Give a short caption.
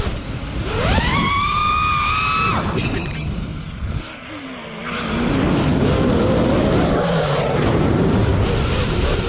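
A multirotor drone's motors whining with the throttle.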